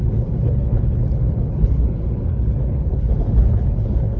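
Steady low rumble of a car on the move, heard from inside the cabin.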